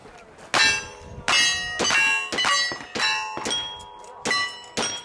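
A rapid string of about ten gunshots, each followed by the metallic ring of a struck steel target. The shots start a little under a second in and come roughly two a second.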